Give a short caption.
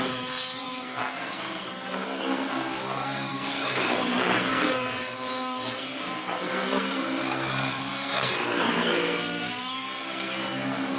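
Align T-REX 700N RC helicopter's YS 120SR two-stroke nitro engine with a Hatori tuned pipe, running hard through aerobatic flight.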